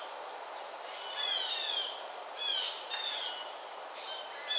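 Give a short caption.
Songbirds singing.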